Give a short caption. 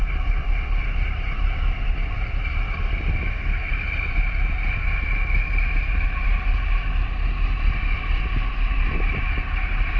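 A boat's engine running with a steady low rumble, along with wind buffeting the microphone.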